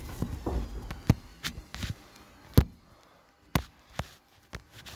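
Irregular knocks and taps of fingers handling a phone close to its microphone, about a dozen in all, the loudest a little under three seconds in.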